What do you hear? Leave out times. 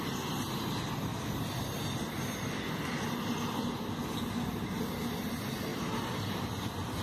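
Double-stack container freight train rolling past at close range: a steady, loud noise of steel wheels running on the rails.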